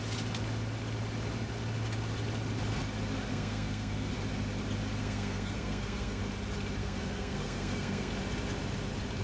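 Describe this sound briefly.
Steady engine and road drone heard from inside a moving vehicle, with a constant low hum.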